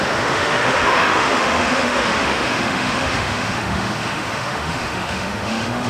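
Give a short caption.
Outdoor ambience.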